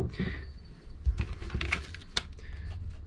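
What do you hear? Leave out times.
Scattered light clicks and taps from parts being handled on a workbench: a chainsaw cylinder is set down and a plastic bag of small parts is moved. A faint steady low hum runs underneath.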